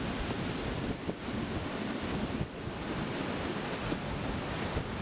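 Wind rushing and buffeting over the microphone at the open window of a moving train, a steady rushing noise with the train's low running rumble underneath.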